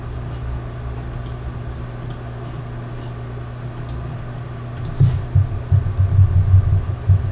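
Computer mouse clicks and keyboard keystrokes over a faint steady low hum. A few scattered clicks come first, then a denser run of tapping from about four and a half seconds in.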